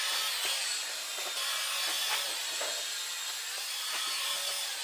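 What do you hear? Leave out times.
Tiny electric motors and twin propellers of a hand-sensing mini flying toy whirring with a high buzz.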